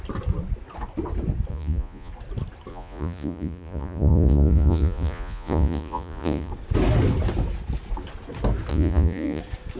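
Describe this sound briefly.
Wind on the microphone and water against the hull of a small boat drifting at sea, with scattered knocks and clatter of gear on the deck and low indistinct talk.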